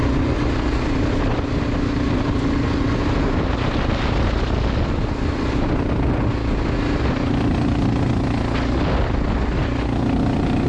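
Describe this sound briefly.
Enduro motorcycle engine running steadily under way off-road, holding a fairly even pitch.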